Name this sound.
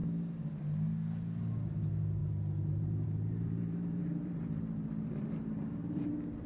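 truck engine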